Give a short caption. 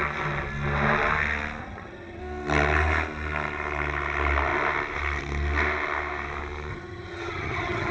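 Goblin 700 RC helicopter in aerobatic flight: its rotor blades and drive whir and whoosh, the pitch rising and falling as it manoeuvres.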